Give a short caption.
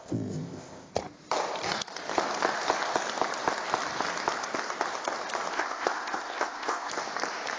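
Audience applauding: a few scattered claps.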